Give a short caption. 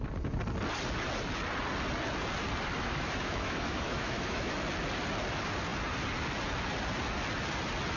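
Heavy wind buffeting on a phone's microphone on a moving motorcycle.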